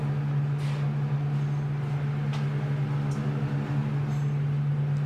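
A steady low machine-like hum, one low tone with overtones above it, with a few faint ticks.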